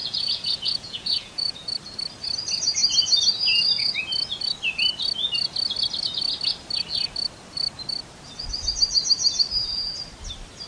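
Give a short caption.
Songbirds singing.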